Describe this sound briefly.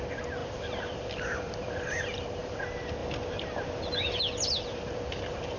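Wild birds calling, with many short chirps and whistled notes scattered throughout, over a steady low hum.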